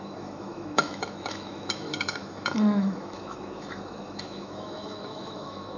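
Fingers working the shell of a cooked blue swimming crab (alimasag), giving a series of sharp clicks and cracks of shell with light knocks against the plate. A short hum from the eater about two and a half seconds in is the loudest sound.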